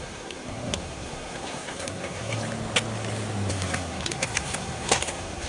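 An engine running low and steady for a few seconds, with scattered sharp clicks and taps over it, the loudest near the end.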